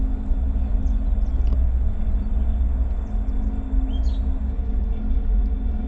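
Wind rumbling on the microphone in open country, with a steady low hum underneath and a few short bird chirps high above.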